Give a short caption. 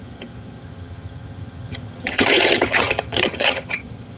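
Small hard parts being rummaged through and handled.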